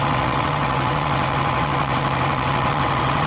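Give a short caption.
Truck engine running steadily, driving the hydraulic pump of an Effer 210 truck-mounted knuckle-boom crane as the boom raises and extends on its hydraulic extensions.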